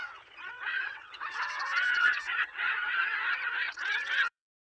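Many bird calls overlapping, like a flock calling together; the sound cuts off abruptly about four seconds in.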